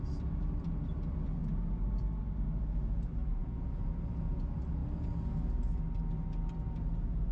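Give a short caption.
Case 721E wheel loader's diesel engine running under load while pushing snow.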